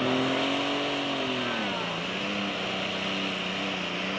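Turbocharged diesel engine of a John Deere super stock pulling tractor running hard at high revs. About two seconds in, its pitch drops and then holds steady, as the engine takes the load of the sled at the start of the pull.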